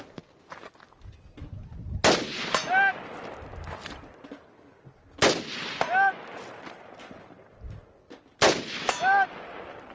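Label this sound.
rifle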